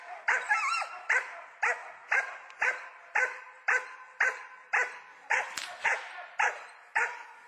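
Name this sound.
dog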